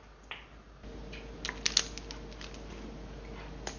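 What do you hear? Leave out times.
Kitchen prep handling: sweet corn kernels dropping from a metal strainer into a glass bowl.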